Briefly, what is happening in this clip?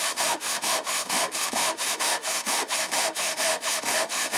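Hand saw cutting across an old, weathered wooden post. A few short starting strokes give way to fast, even back-and-forth strokes.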